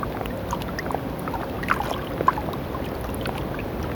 Miranda do Douro, Portugal Mapa Sonoro do Rio Douro. Douro River Sound Map